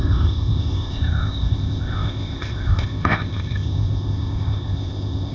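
Outdoor ambience: a steady high insect trill over a low rumble, with four short falling chirps in the first three seconds and a brief clatter a little past halfway.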